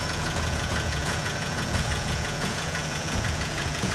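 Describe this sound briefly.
1962 Chevy C10 pickup's engine idling steadily.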